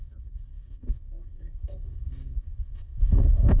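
A low rumbling hum between the host's sentences, with faint voice traces in the middle and a loud low-heavy burst near the end as his voice comes back in.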